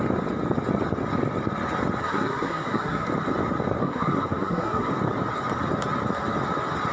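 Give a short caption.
Steady road noise from a moving vehicle: engine and tyres running evenly, with a constant thin whine over the rumble.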